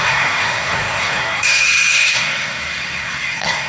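A cordless drill runs in one short whirring burst of under a second, backing the screws out of the lid of a wooden shipping crate. A single click comes near the end.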